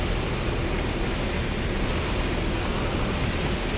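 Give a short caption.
Microlight aircraft's engine and propeller running steadily in flight, under a heavy, even rush of air noise.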